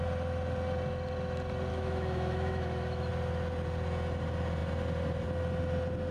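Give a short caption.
Caterpillar 242D skid steer's diesel engine running steadily with a whine while the machine drives and pushes dirt with its bucket.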